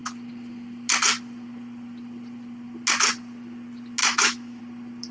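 Camera shutter firing three times, each a quick double click: about a second in, three seconds in, and four seconds in.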